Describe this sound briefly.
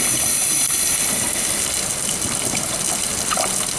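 Scuba diver's regulator breathing heard underwater: a hiss on each inhale and a bubbling rush on each exhale, four breaths over a steady background of water noise.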